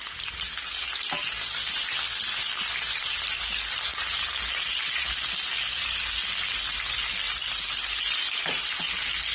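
Onion rings sizzling and crackling in plenty of hot oil in a frying pan, stirred with a wooden spoon; the sizzle gets louder about one and a half seconds in.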